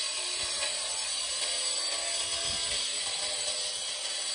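A tool sawing or cutting, a steady rasping noise.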